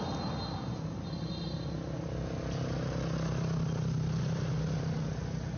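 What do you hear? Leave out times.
Road traffic: motor vehicle engines running with a steady low hum, and vehicles passing by, so the sound swells and fades several times.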